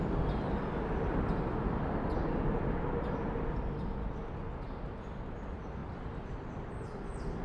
Pulaski Bridge, NY, Verenigde Staten - Under the bridge
Zoom H4n Pro
4 November, ~17:00